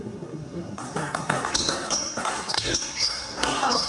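Table tennis rally: the plastic ball clicking off the bats and the table in quick succession, starting about a second in, with shoes squeaking on the sports hall floor.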